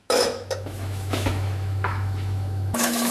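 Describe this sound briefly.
Kitchen cooking sounds: an enamel pot of water bubbling on a gas stove, with pot and utensil noises.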